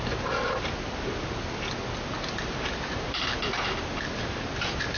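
A few light clicks and taps of small fishing reel parts and screws being handled, with a soft rustle about half a second in; the sharpest clicks come a little past three seconds in and again near the end.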